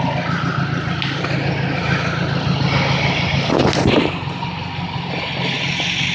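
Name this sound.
car engine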